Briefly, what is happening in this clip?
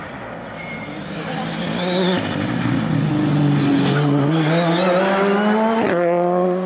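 Ford Fiesta rally car's engine pulling hard out of a corner, rising steadily in pitch.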